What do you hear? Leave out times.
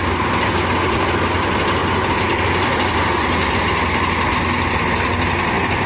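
Self-propelled combine harvester running under load while cutting wheat.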